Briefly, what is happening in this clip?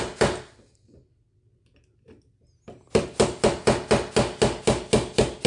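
Small gunsmith's hammer tapping a pin punch to drive the front locking block pin out of a Canik TP9SFX pistol frame. The taps are quick and sharp and come in runs with pauses between them.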